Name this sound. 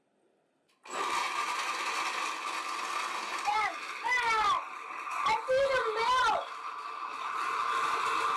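blender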